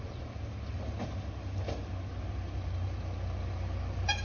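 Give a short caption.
JCB backhoe loader's diesel engine running steadily as it drives along the road.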